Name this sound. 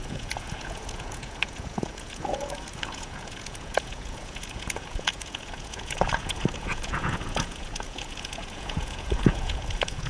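water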